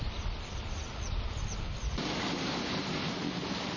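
Rushing floodwater with wind buffeting the microphone, a steady noisy hiss. About two seconds in it cuts abruptly to louder, broader rushing noise.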